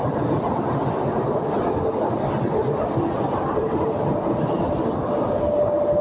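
WAG-9HC electric locomotive rolling along the track: a steady rumble of steel wheels on the rails.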